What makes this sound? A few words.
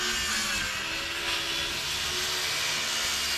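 circular saw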